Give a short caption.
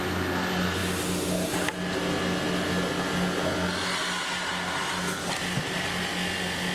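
Multi-spindle wood boring machine running: a steady motor hum under drilling noise that swells and fades.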